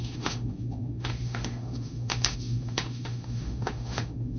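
Light rustles and small clicks of a paper pattern being unpinned and peeled off a cut fabric piece, over a steady low hum.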